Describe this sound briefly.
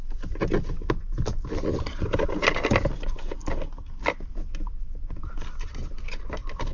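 Plastic trim-removal tool scraping and clicking against the hard plastic console trim as it is wiggled into the gap behind a clipped panel. Irregular scrapes and sharp clicks throughout.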